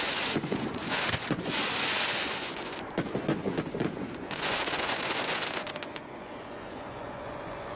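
Multi-shot firework cake (CGF-794 battery) firing its last shots: sharp launch and burst bangs, several in quick succession a little before halfway, each followed by a spell of hissing, crackling stars. It stops about six seconds in, leaving a faint steady hum.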